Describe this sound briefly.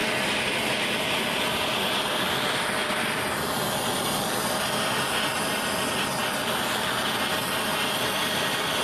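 Handheld propane torch burning with a steady hiss as its flame scorches birch wood.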